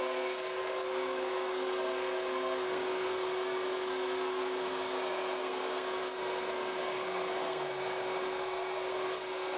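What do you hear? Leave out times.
Kress router motor on a hobby CNC machine running at a steady speed, a high whine over a dense hiss.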